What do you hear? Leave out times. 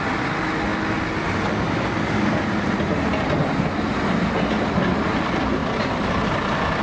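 Cat 323D tracked excavator working, with scattered clanks and knocks.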